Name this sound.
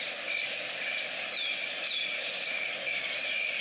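rooster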